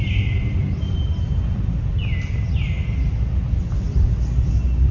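Outdoor forest ambience: a steady low rumble with three short, high chirping calls, one near the start and two back to back in the middle, each falling in pitch.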